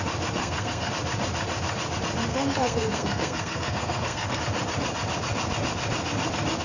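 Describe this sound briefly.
A horizontal frame saw, a single-blade log saw set up in 1947, cutting through a log on its carriage: a steady, continuous sawing sound without breaks.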